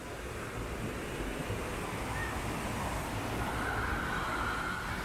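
Rushing stream water tumbling over boulders in a rapid: a loud, steady rush.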